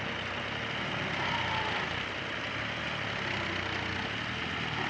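Diesel farm tractor engine running steadily.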